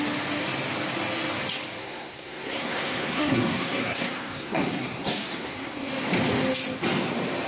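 Extrusion blow molding machine running: a steady hiss of compressed air over a machine hum, with sharp pneumatic clacks and knocks from the bottle-trimming station, several of them in the second half.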